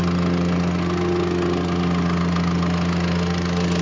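Petrol-engined Masalta vibratory plate compactor running at work, compacting soil along the bottom of a trench: a steady low hum with no change in pace.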